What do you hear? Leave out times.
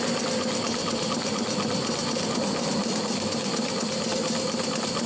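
Model entablature steam engine running steadily on steam, a rapid, even beat of exhaust puffs and mechanical clicking.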